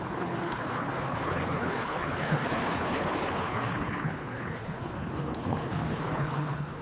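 A car driving past on the street: its tyre and engine noise swells to a peak about two and a half seconds in, then fades away.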